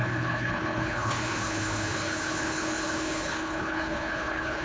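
Honda Accord K24A four-cylinder running at a steady idle through a freshly fitted Blitz Nur-Spec muffler, a constant low hum with steady tones. A high hiss comes in about a second in and lasts nearly three seconds.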